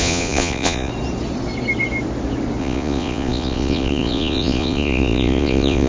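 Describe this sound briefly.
Woodland ambience in a film soundtrack: birds chirping and calling.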